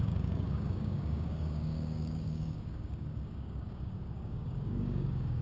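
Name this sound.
car engine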